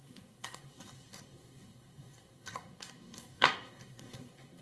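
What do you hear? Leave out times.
A tarot deck being shuffled by hand: soft, irregular card flicks and taps.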